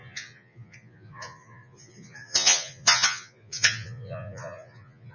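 Crisp fried puri shells cracking as they are poked open and handled. There are three sharp, crunchy cracks between about two and a half and four seconds in, with small clicks and crackles around them.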